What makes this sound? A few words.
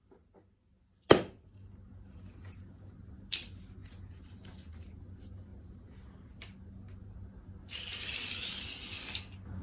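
balloon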